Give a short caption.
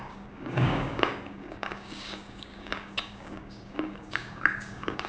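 Close crunching and chewing as a person bites into and chews pieces of baked clay lamp, picked up by a clip-on microphone.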